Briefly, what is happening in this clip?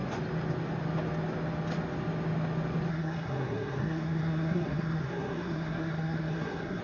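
Cabin noise of an Airbus A340-300 taxiing: a steady hum from its four CFM56 engines at idle, with a low tone that throbs on and off.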